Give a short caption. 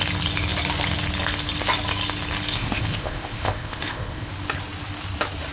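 Marinated pork slices sizzling in hot oil in a wok as they are stir-fried, with a wooden spatula scraping and tapping the pan in frequent sharp clicks.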